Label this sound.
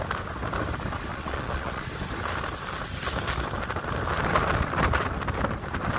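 surf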